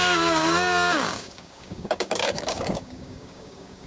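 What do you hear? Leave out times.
A handheld yard power tool's motor runs at speed.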